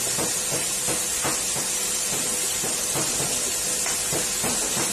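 Crab pieces deep-frying in a wok of hot oil: a steady sizzling hiss with frequent irregular pops and crackles.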